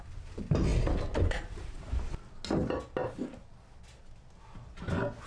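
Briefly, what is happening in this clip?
Metal cookware clinking and knocking as it is handled: a teapot lifted from a wood stove's steel top and a cooking pot taken off a wooden shelf, in a string of uneven clanks.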